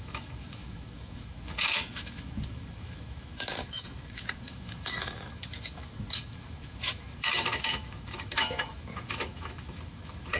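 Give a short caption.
Irregular metallic clinks and clicks of a wrench on the stabilizer link nut at the front strut of a Chevy Volt as the nut is tightened, some coming in short quick runs.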